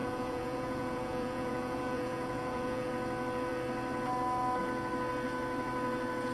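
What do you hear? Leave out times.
Stepper motors of a home-built CNC hot-wire foam cutter humming steadily as they drive the lead screws through a slow cut, several steady tones together.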